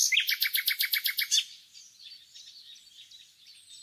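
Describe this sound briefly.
Nightingale singing.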